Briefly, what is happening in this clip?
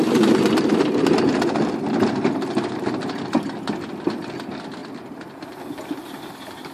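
Steam speeder with a 3-inch bore by 3-inch stroke steam engine running on the rails with a fast mechanical beat.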